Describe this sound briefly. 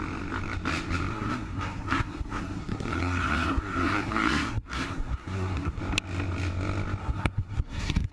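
Race quad (ATV) engine running hard on a rough dirt trail, heard from the machine's own mounted camera, its level dipping sharply several times.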